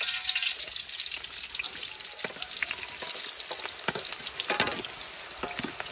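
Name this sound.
deep frying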